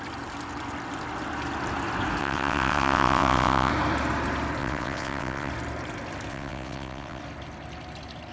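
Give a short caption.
Leak water from a failing city water line trickling along a street gutter.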